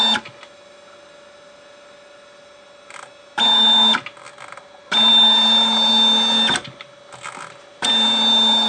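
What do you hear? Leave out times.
Stepper motor driving a DIY 3D printer's belt-driven Y-axis table back and forth along linear rails.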